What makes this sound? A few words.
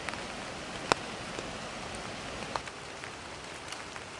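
river and rain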